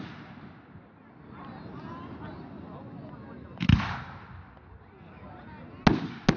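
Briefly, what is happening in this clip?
Aerial fireworks shells bursting.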